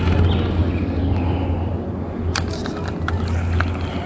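Scattered light clicks from hands working a baitcasting rod and reel, with one sharper click about two and a half seconds in, over a steady low rumble.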